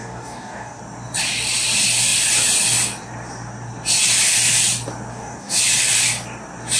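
Four puffs of breath blown hard through a drinking straw, each a short hiss of air, spreading watery gouache paint across paper. The first puff is the longest, and the rest follow about a second apart.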